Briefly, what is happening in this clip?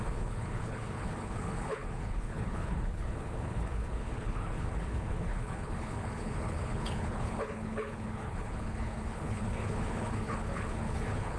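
Steady engine and road rumble heard from inside a moving passenger vehicle on a highway.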